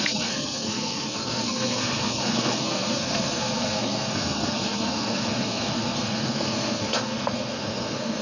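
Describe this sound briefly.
Vegetables sizzling as they are stir-fried in a metal wok, with a metal spatula scraping and clinking against the pan.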